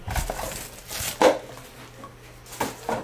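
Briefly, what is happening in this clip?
A trading-card hobby box being torn open and its foil card packs crinkling as they are pulled out and stacked, with two sharp knocks.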